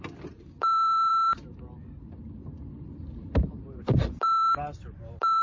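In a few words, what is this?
censor bleep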